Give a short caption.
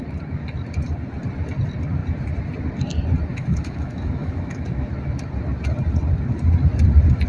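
Low rumble of a car driving along a road, heard from inside the cabin, swelling and easing, with faint small clicks and rattles.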